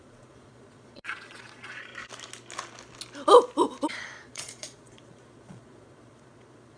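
Clicks and rustling of makeup containers and brushes being handled close to the microphone: a scatter of sharp clicks, busiest and loudest just past the middle, over a steady low hum.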